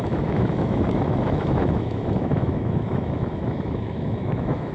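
Motorcycle riding along: a steady engine and road rumble mixed with wind buffeting the microphone.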